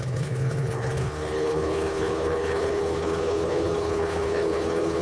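Remote-control powerboat motor running steadily, its propeller churning water. Its pitch shifts once, about one and a half seconds in.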